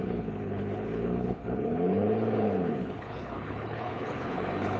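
Nissan Skyline R32's engine heard from inside the cabin while driving. It revs up and back down twice, with a short break about one and a half seconds in, then runs more steadily.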